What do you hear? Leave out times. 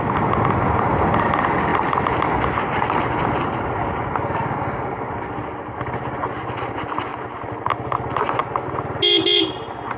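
Motorcycle riding along a dirt road.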